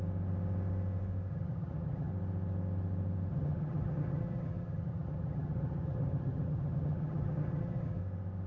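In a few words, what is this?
ferry engine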